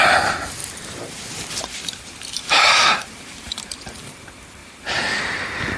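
A man sighing, three breathy exhales with the loudest about three seconds in, in exasperation at Allen keys taped together.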